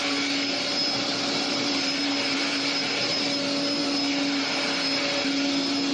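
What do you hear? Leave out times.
Vacuum cleaner running steadily: a constant motor hum with a high whine over it.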